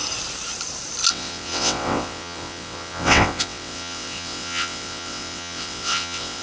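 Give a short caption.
Handling noise from fishing gear and camera: a few sharp clicks and knocks.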